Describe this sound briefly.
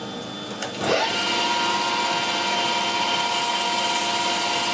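Metal lathe with a steady hum.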